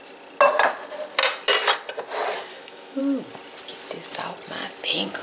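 Kitchen handling sounds: a sharp knock about half a second in, then a run of short clatters and scrapes as emptied metal cans are set down and strawberry pie filling is worked into a glass casserole dish with a spatula.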